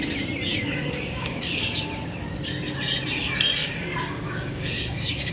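Small birds chirping repeatedly in short, quick calls over a low steady hum, with a faint click or two near the end from handling a small plastic device.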